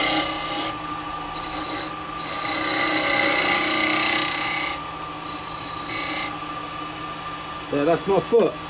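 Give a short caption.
Wood lathe running with a steady hum while a carbide cutter cuts the foot on a spinning wet-wood bowl blank.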